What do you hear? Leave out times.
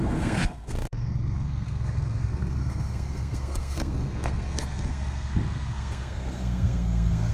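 Tractor engine running at steady revs.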